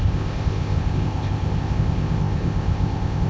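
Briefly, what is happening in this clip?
Steady rumble of a 700 series Shinkansen running at speed, heard from inside the passenger cabin, with a faint whine that slowly rises in pitch.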